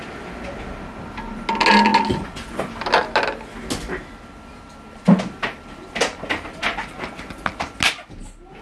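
Plastic clicks and knocks from a BlenderBottle shaker's lid being handled, with one sharp, loud snap near the end as the thumb pushes its flip cap open.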